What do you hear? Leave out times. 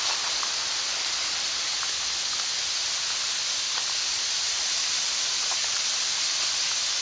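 Steady hiss of running water from a small cascade pouring over a stone wall, with a few faint short ticks scattered over it.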